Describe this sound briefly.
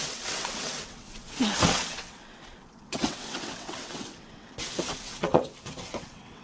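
Plastic trash bags and tissue-paper packing rustling and crinkling in irregular bursts as a reach grabber pokes and pulls through them in a dumpster.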